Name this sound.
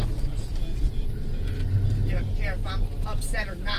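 car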